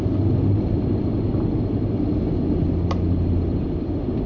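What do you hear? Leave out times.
Steady engine and tyre rumble heard from inside a moving vehicle's cabin, with scattered light ticks.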